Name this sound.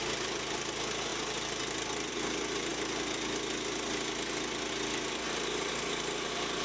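sawmill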